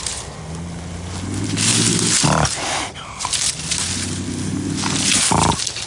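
A bobcat, caught by a front foot in a foothold trap, growls low and long twice. Each growl builds and ends in a short, loud spit, about halfway through and again near the end.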